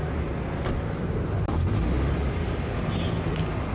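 A car door shutting with a single sharp knock about a second in, over the steady low running of an SUV's engine and street traffic.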